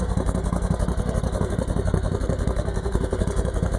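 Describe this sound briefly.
Turbocharged Harbor Freight Predator 670cc V-twin engine in a Willys Jeep running steadily, heard at the tailpipe, with an even pulsing beat.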